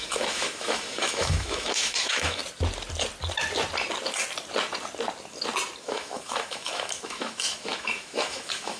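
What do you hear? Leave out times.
Close-up eating sounds: wet chewing, smacking and biting on pieces of boiled chicken eaten by hand, a dense run of small irregular clicks. A few dull thumps come through.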